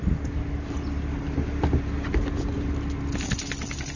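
A vehicle engine runs with a steady low hum, with scattered light clicks. From about three seconds in comes a bright metallic jingling as a car door is pulled open.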